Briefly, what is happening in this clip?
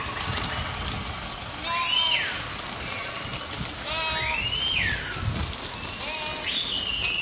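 A flock of sheep walking on a road, their feet scuffing and thudding.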